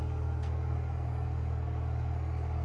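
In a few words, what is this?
engine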